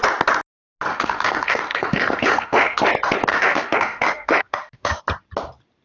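Applause from several people clapping. It cuts out completely for about half a second near the start, then carries on and thins to a few last claps, stopping shortly before the end.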